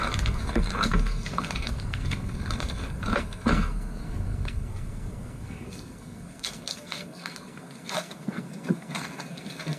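Paper wrapping of a cheese slice being handled and unfolded: scattered light crinkles and sharp clicks. A low background rumble cuts out about six and a half seconds in.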